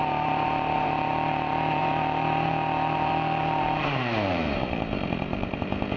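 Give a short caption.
Echo 24 cc two-stroke brush cutter engine idling.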